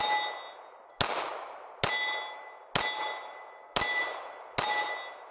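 Diamondback AM2 9mm pistol fired six times, about a second apart. Each shot is followed by the ringing of a steel plate target that was hit, fading away before the next shot.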